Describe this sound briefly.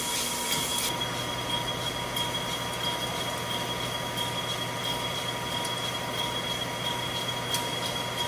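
CNC horizontal boring machine cutting the steel bearing bore of a jaw crusher frame: a steady high-pitched squeal from the boring bar's tool over a low machine hum.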